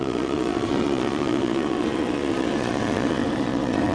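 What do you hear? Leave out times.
Lifted Ford F-150's 5.0 V8 engine pulling at low revs as the truck crawls up a steep, rutted dirt climb.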